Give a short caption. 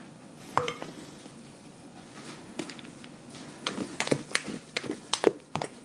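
A spatula scooping whipped egg-white cake batter from a glass mixing bowl into a parchment-lined pan.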